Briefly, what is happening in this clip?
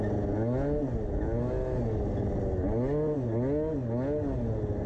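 Tuned MBK Booster scooter's two-stroke Minarelli engine revving up and dropping back again and again.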